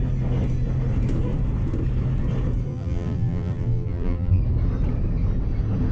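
Higer KLG6770G city bus engine running under way, heard from inside the passenger cabin: a steady low drone with road noise and occasional short rattles from the bus body.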